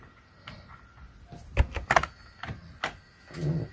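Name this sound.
computer keyboard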